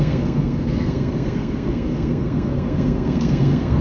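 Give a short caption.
Steady road and traffic noise from a car on the move, with a single short vehicle horn honk late on.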